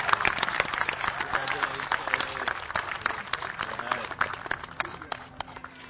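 Outdoor crowd applauding a graduate, with a few voices calling out underneath. The clapping thins out about five seconds in.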